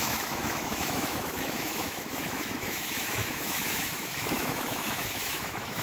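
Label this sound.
boat on water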